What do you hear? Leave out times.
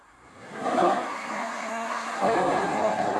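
Audi RS5's 4.2-litre V8 through its sport exhaust during a launch-control standing start.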